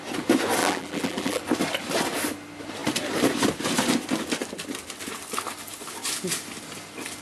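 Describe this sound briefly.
Three Neapolitan mastiffs scuffling and chasing, with growls and paws scrabbling on dirt and gravel: pack tension set off by a bitch coming into heat.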